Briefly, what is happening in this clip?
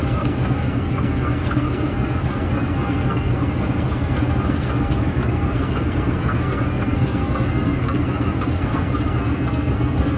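CC 206 class diesel-electric locomotive running steadily at low throttle as it moves slowly along the track, a constant engine drone.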